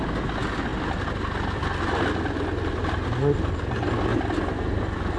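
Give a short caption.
Motorcycle running at low speed over a rough dirt track, a steady engine rumble heard from the rider's seat, with a person's voice going on over it throughout.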